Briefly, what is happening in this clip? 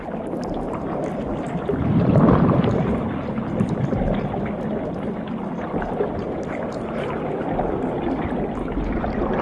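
Underwater water ambience: a steady rush of moving water that swells and fades.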